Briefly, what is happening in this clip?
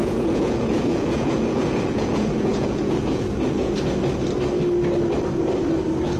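Hokuriku Railroad electric train running, heard from inside the passenger car: a steady rumble of wheels on rail with rail-joint clicks and a motor hum.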